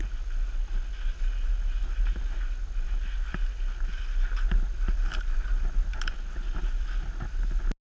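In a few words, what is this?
wind noise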